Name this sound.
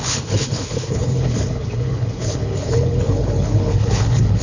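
car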